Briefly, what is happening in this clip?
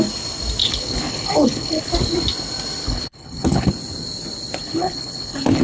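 Steady high-pitched chirring of insects, with scattered knocks and clatter.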